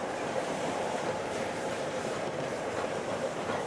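Steady running noise of an EMD MP15DC diesel switcher locomotive, heard aboard: an even drone and hiss with wheel-on-rail noise.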